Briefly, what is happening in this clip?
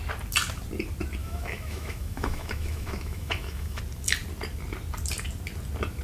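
Close-miked mouth sounds of eating creamy fettuccine alfredo: wet chewing and slurping of noodles, with a few sharp clicks and taps.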